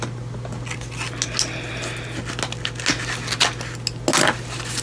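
Shiny gift wrap and tape being picked at and torn open by hand: scattered crinkles and sharp snaps, the loudest cluster about four seconds in, over a low steady hum.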